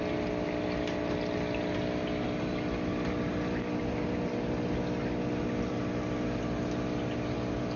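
Reef aquarium equipment running: a steady pump hum with several held tones over a haze of moving water.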